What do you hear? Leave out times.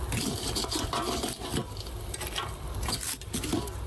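Metal tongs clinking and scraping as burning charcoal embers are picked up and set down on a cast-iron Dutch oven lid, giving scattered irregular knocks and clicks, over a steady low rumble.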